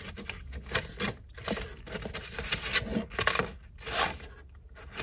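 Small plastic Littlest Pet Shop figures and accessories being picked up and set down on a wooden tabletop: irregular light clicks and taps, with some rustling of a paper package.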